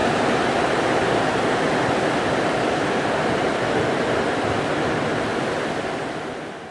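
Steady rushing of a coastal rainstorm, with wind, rain and surf blended together, fading out near the end.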